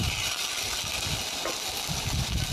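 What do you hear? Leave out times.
Shredded pumpkin peel and potato strips, just added to hot vegetable oil in a kadai, sizzling, with scattered low thumps and a few clicks.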